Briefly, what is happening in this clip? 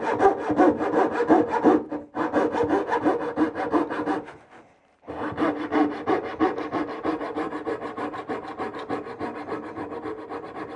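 Coping saw cutting along the profile at the 45-degree end of a primed wooden baseboard to cope an inside corner, in fast, steady back-and-forth strokes.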